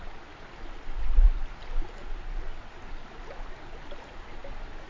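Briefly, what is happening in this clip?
Creek water heard through an underwater camera.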